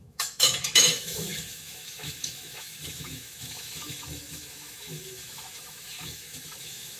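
Kitchen tap turned on about half a second in, with a few knocks as it starts, then water running steadily into the sink.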